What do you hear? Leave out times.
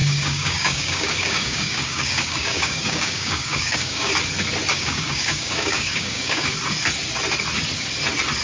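Hot Wheels Speed Chargers battery-powered toy car running laps on plastic track: a steady high whir from its small electric motor, with faint ticks as it runs over the track.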